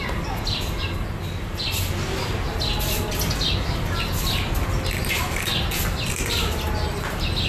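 A cat chewing dry, crunchy snack sticks, giving many short irregular crunches, with small birds chirping in the background.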